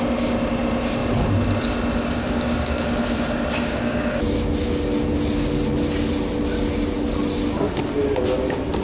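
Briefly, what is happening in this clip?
Aerosol spray-paint can hissing onto an engine block in short strokes.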